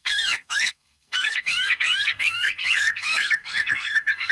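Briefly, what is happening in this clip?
Yellow-vented bulbuls (cucak trucuk) calling in a busy flock, with dense bubbling chatter, many birds overlapping almost without a break. This is a bulbul lure call (suara pikat) meant to draw the birds in.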